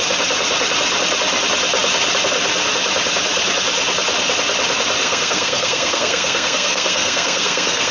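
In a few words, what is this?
lathe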